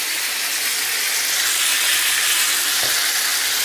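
Chicken pieces sizzling in oil and their own juices in a karahi, a steady hiss, with one light knock about two and a half seconds in.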